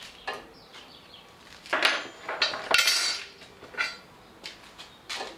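Steel hand wrenches clinking and rattling as they are handled and fitted onto a nut on the bandsaw. It is a run of irregular metallic clinks, loudest in a cluster about one and a half to two and a half seconds in.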